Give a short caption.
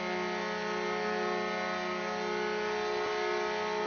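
Wisconsin Badgers hockey goal horn blasting one long, unbroken, steady chord of several pitches.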